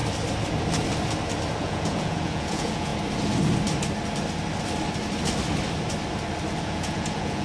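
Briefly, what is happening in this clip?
Interior running noise on the upper deck of a double-decker bus under way: a steady engine and drivetrain hum with light rattles from the cabin fittings.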